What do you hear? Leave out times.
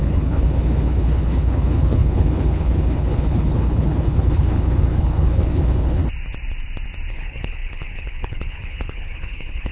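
Diesel locomotive running along the line, a loud steady low rumble heard from on board.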